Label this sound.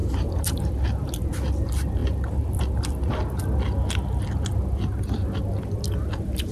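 crunching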